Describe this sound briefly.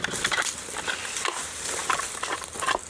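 Irregular clicks, knocks and crackles of hands-on yard work: dry brush and cane being gathered and tools being handled.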